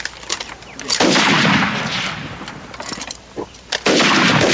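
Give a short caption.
Bolt-action rifles firing on a shooting range.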